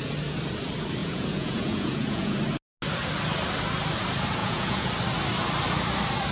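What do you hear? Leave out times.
Steady outdoor background noise with a low hum underneath.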